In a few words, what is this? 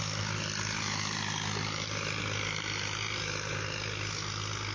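tractor engine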